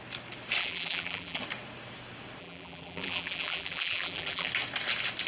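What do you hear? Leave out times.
Crinkling of a foil-lined cookie packet as cookies are taken out.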